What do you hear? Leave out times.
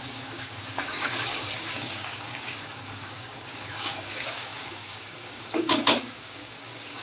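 Chicken and masala paste sizzling in a metal kadhai as a spatula stirs it, with loud scrapes and knocks of the spatula against the pan.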